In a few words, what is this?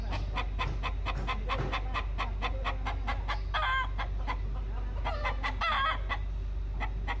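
chicken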